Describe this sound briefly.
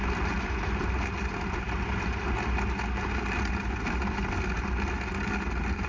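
A 360 sprint car's 360-cubic-inch V8 engine running hard and steady as the car laps a dirt oval, heard from an onboard camera.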